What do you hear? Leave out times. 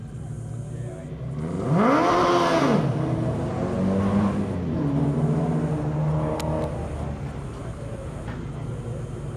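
Suzuki Hayabusa motorcycle engine in a small open-wheel race car running at low revs.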